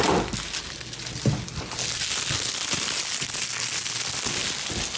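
Clear cellophane shrink-wrap from a DVD case being crumpled in the hand. The dense crinkling builds about one and a half seconds in and fades near the end. A door latch clicks at the start.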